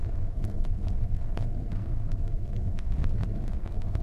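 Surface noise of a 7-inch vinyl record played at 33⅓ RPM through a silent stretch of groove: scattered clicks and pops over a steady low rumble.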